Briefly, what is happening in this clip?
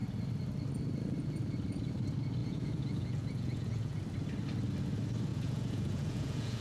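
Diesel engine of an orange dump truck running steadily at raised revs, driving the hydraulic hoist that lifts the tipper body.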